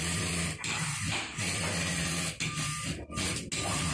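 Small electric motors of a LEGO robot car whirring as it drives, with a few brief breaks in the sound.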